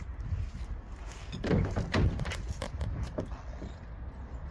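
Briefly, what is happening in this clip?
Two sharp clicks of a van door being unlatched.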